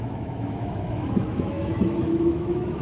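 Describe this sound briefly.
Tobu Railway electric train pulling out of the station: its traction motor whine of several tones rises slowly in pitch as it accelerates, with wheels clicking over rail joints. It grows louder.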